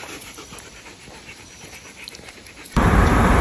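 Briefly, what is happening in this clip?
A dog panting faintly on a walk.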